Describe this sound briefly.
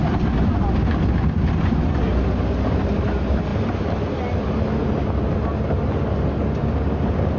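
Tour vehicle's engine and drivetrain running while the vehicle drives over a dirt track: a steady low drone with a whine that slowly rises and falls as the speed changes, and frequent knocks and rattles over bumps.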